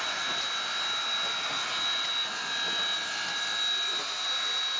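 Canadian National 2-8-2 Mikado steam locomotive hissing steam steadily as it moves slowly, with a thin high tone running through the hiss.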